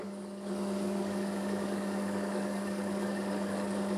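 Metal lathe switched on with a click, its motor coming up to speed within about a second and then running with a steady hum. The chuck spins the threaded rod freely, not cutting.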